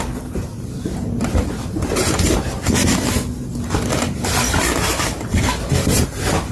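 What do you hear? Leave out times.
Irregular rustling and crumpling of fabric as a folded, cotton-padded mattress is pushed and tucked into a small wooden cradle, with a few louder, brief handling sounds.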